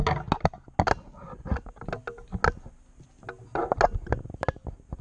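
A scratch-off lottery ticket's coating being scratched off by hand: quick, irregular scraping strokes that stop near the end.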